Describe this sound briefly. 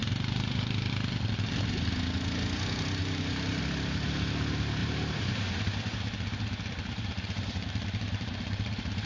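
Several ATV engines running, idling and revving, their pitch stepping up and down, as a rider tries to power a quad stuck in the mud free.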